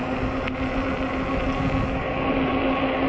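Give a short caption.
Ecotric 20-inch 48 V fat-tire e-bike riding on pavement: a steady whine from the bike's drive over heavy wind noise on the microphone.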